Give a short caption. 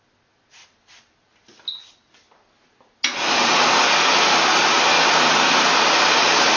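A few short squirts of a spray bottle.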